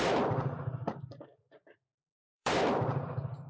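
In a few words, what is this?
pistol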